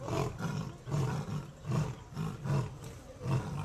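Male Asiatic lion roaring: about five short, deep roars in steady succession, each a little under a second apart.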